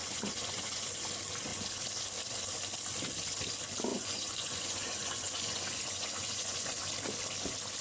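Meat and spiced onion base sizzling in a pot under a layer of raw vegetables, a steady hiss. A few soft knocks come as vegetable pieces are set in.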